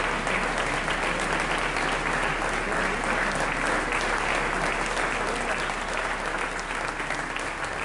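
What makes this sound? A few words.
applause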